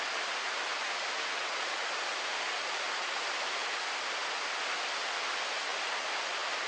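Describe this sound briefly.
Harajiri Falls, a wide curtain waterfall, pouring steadily: an even, unbroken rush of water, with little deep rumble.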